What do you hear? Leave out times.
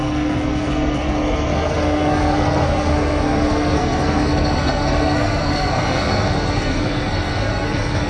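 Krone Big X 650 self-propelled forage harvester chopping maize, with a tractor and trailer running alongside it.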